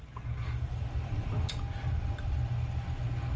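A steady low hum with a faint thin whine above it, and two brief faint clicks about two seconds apart.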